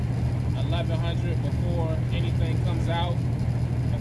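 Steady low drone of a semi truck's engine and road noise heard inside the cab at highway speed, with a man's voice talking over it.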